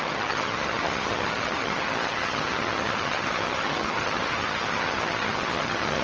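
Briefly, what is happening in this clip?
Steady heavy rain hissing on a roof.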